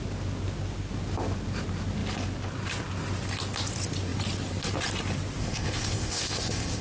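Eclectus parrot playing with a plush ball, its beak and feet making irregular small clicks and scratches that come thicker from about three and a half seconds in.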